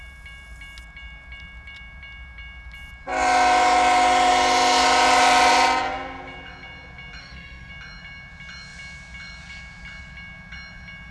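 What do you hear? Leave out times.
Norfolk Southern diesel locomotive 3667 sounding its multi-note air horn in the grade-crossing pattern as the train approaches: long, long, short, long. The third and fourth blasts come much louder as it nears. Under the horn runs the low rumble of the locomotives and a steady, evenly repeating high ringing.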